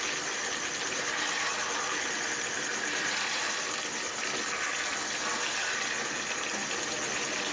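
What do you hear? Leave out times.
Potato and yogurt curry sizzling and simmering in its oil in a wok on a gas burner: a steady hiss.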